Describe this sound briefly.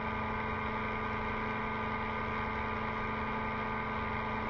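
Ultralight trike's engine and propeller running at a steady cruise setting, a constant, even-pitched drone, with wind noise underneath.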